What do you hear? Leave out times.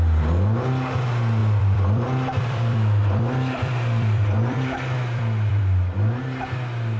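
A Peugeot 308 THP's turbocharged 1.6-litre four-cylinder engine being revved repeatedly in quick blips.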